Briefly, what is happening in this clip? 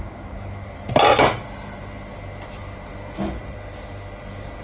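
Metal clatter from an aluminium food steamer.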